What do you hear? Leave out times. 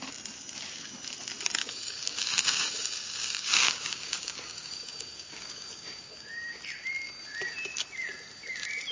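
Handling noises from food and packaging: crinkling plastic with scattered clicks and knocks.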